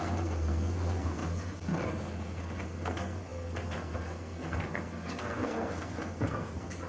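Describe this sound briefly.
Komatsu PC210-10 crawler excavator's diesel engine running steadily under load as the bucket digs and scrapes through rocky soil, with stones knocking and clattering throughout.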